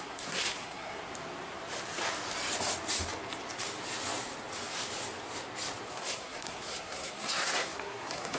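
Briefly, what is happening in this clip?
Plastic wrapping and cardboard rustling and crinkling as packed parts are handled in a shipping box, with scattered short scrapes and clicks.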